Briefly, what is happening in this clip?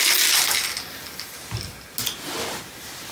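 Ice rattling in a Boston shaker (glass mixing glass capped with a metal tin) being shaken hard to chill a drink.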